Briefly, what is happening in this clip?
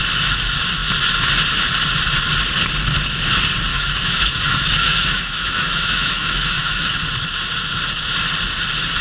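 Steady, loud wind blast on a helmet-mounted action camera's microphone while riding at speed, with the Bajaj Pulsar RS200's engine running underneath.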